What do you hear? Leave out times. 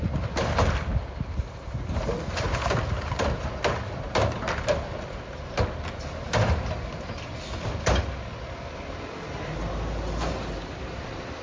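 Front-loader garbage truck with its diesel engine running as it pulls up, with clanks and knocks. Later the engine holds a steady hum while the hydraulic forks lift the container over the cab.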